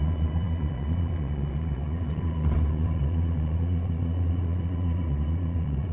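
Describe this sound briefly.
Inside the cabin of an Embraer ERJ-145XR, its rear-mounted Rolls-Royce AE 3007 turbofans running: a loud, steady low rumble with a steady engine whine on top.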